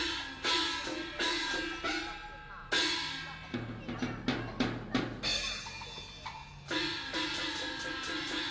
義勇廟, Xinpu Township - In the square of the temple
In the square of the temple, Hakka Opera, Binaural recordings, Sony PCM D100+ Soundman OKM II